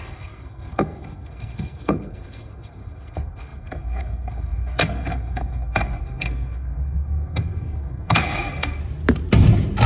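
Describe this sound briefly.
Irregular clicks, taps and knocks of the plastic housing and small metal parts of a manual car side mirror being handled and fitted together, including the adjustment linkage and the mirror glass, over a low steady hum.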